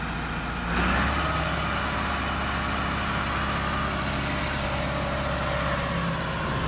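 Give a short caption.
Massey Ferguson 385 tractor's four-cylinder diesel engine working while the tractor is stuck in mud, its pitch sagging before the sound fades out. After a break it runs steadily again.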